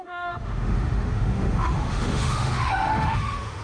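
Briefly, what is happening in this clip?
Ford Focus skidding with its tires squealing and engine revving hard, in two long runs.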